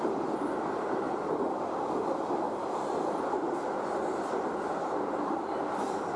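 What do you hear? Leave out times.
London Underground 1996 Stock train heard from inside the carriage while running at speed: a steady, loud rumble of wheels on rail with faint clicks now and then.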